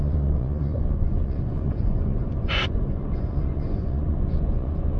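Car driving on a road, heard from inside the cabin: a steady low rumble of road and engine noise, with one short hiss about halfway through.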